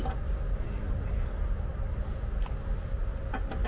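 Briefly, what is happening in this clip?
A steady low rumble and faint hum, with a few sharp clicks and light knocks as a screwdriver and gloved hands work at a toilet waste-tank level sensor under a passenger carriage.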